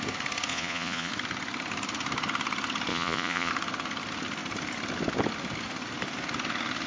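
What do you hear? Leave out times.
Waves breaking on the shore, with the steady drone of a wooden fishing boat's engine running as it crosses the surf. A few sharp knocks sound a few times.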